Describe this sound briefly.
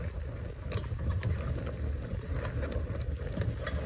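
A run of cooking sounds: tongs clattering on sliced bamboo shoots in a plastic colander.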